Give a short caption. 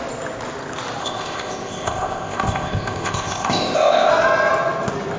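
Table tennis ball clicking back and forth off paddles and the table during rallies, in short runs of quick ticks.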